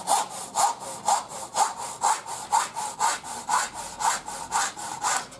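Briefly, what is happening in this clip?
Handsaw cutting through a wooden board by hand.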